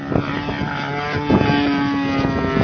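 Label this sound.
model airplane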